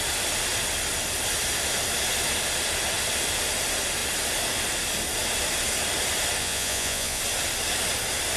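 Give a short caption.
Oxy-acetylene cutting torch blowing its cutting-oxygen jet through steel plate: a loud, steady hiss.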